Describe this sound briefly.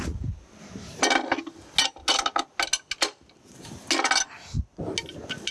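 Metal clicking and clinking of a large wrench worked back and forth to unscrew the threaded oil check-valve body from a steam locomotive's cast iron valve cover.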